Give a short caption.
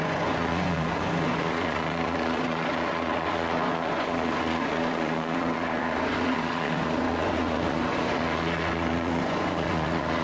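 Helicopter hovering overhead on a long-line sling load, its rotor and turbine running with a steady, loud, unbroken noise.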